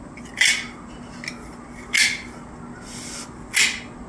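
Knife blade slicing curled wood off the end of a wooden wedge driven into an axe eye: four short, sharp cuts about a second and a half apart.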